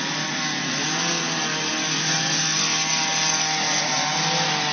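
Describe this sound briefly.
Chainsaws running while carving into wood, the engine note wavering under load.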